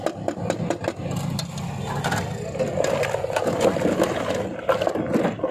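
Steel strainer and pot clattering and scraping, with the wet squelch and slosh of falsa berry pulp and juice being strained.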